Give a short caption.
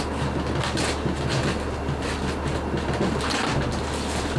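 A taped cardboard shipping box being opened by hand: scattered scrapes, taps and rustles of cardboard and packing tape.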